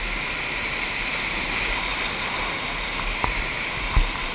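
Whitewater rapids rushing steadily around an inflatable raft, with a few light knocks in the second half.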